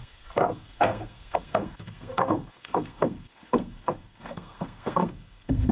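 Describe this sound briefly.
Wooden pallet boards knocking and clattering against a timber A-frame as they are set in place: a long run of sharp, irregular wooden knocks.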